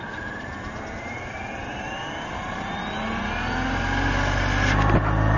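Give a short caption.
SAB Goblin 770 electric RC helicopter spooling up on the ground.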